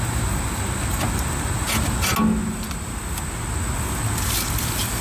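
Front brake drum of a 1963 Mercury Monterey being pulled off its spindle by hand, with two short metallic clanks about two seconds in, over a steady low background rumble.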